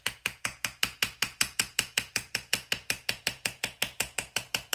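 Rapid, very even clicking, about seven clicks a second, from a fingertip rubbing back and forth over the label sticker on the plastic base of a Wyze Cam Outdoor camera.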